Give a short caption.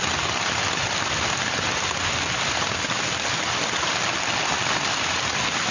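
Steady rain falling on a tent's rain fly, heard from inside the tent: an even, unbroken hiss at a constant level.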